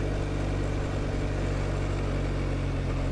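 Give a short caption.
Benelli TRK 502 parallel-twin motorcycle engine under way.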